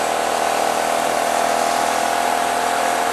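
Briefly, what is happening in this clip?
Hyosung GT125R's small 125 cc V-twin engine running under way.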